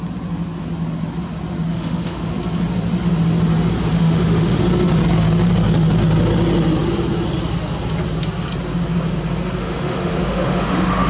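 A vehicle engine running with a steady low hum, growing louder a few seconds in and easing slightly near the end.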